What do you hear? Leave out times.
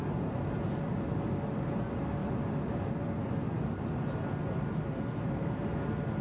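Cabin noise of a Bombardier CS100 climbing out after takeoff: the steady rush of air and its Pratt & Whitney geared turbofans, with a faint wavering engine tone.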